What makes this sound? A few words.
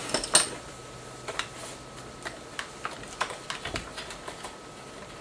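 screwdriver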